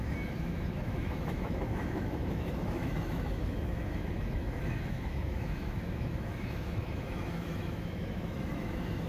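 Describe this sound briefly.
Double-stack container well cars of a freight train rolling past: a loud, steady rumble of steel wheels on the rails.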